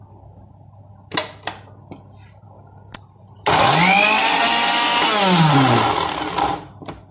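Electric food processor motor run in one short burst of about three seconds, chopping a bowl of coriander and mint leaves with tamarind pulp. It spins up quickly, runs briefly, then winds down with a falling whine after being switched off. This is a first short pulse to bring the packed leaves down. A few knocks and a click come before it.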